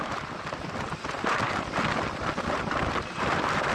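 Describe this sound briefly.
Wind buffeting the microphone of a camera held out of a fast-moving vehicle, crackling with frequent short gusts over a steady rush of road and traffic noise.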